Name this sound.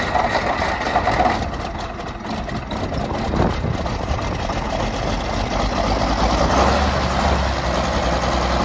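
tractor engine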